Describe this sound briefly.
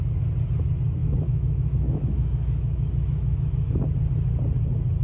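Wind buffeting the microphone over a steady low rumble from a small boat under way on choppy sea, with occasional slaps of water.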